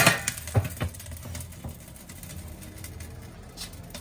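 Metal access door of a Weber bullet smoker being pushed shut: a few sharp metal clanks and scrapes in the first second. After that a low steady hum runs on.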